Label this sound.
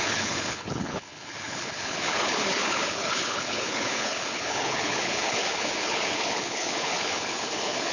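gas torch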